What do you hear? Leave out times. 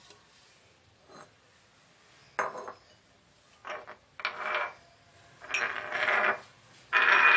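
Glass and ceramic bowls being moved about and set down on a countertop: a series of clinks, knocks and scrapes.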